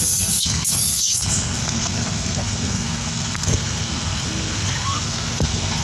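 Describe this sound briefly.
Baby macaques screaming in shrill, high-pitched squeals.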